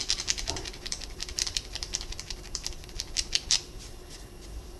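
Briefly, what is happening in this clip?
Light rustling and rapid clicking from handling the cloth doll and its fabric.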